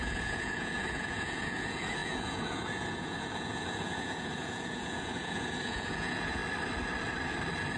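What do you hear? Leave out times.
Hand-held gas torch burning steadily against a copper pipe fitting, heating the joint for soldering.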